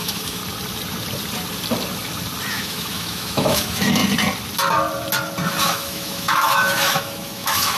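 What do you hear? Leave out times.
Chicken korma cooking in a large metal deg with a steady hiss.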